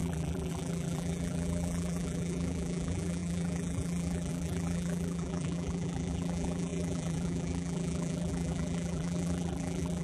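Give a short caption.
Outrigger fishing boat's motor running at a steady speed, with wind and spray hissing over it as the boat moves through choppy water.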